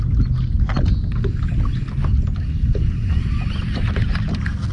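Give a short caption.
A baitcasting reel being cranked on a bass boat, with many small ticks and knocks from the reel and rod handling over a steady low rumble of wind and water.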